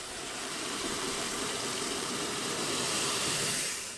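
Water rushing from a garden tap through a pressure-test fitting and splashing into a plastic bucket, a steady hissing splash that grows a little louder over the first second as the tap is opened slowly. It stops suddenly at the end as the outlet valve is shut, so the gauge can read static pressure.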